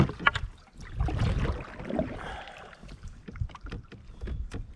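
Canoe on open water: paddle strokes and water splashing and lapping against the hull, with scattered small knocks and drips and a low wind rumble on the microphone.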